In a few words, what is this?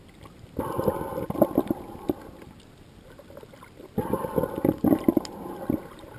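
water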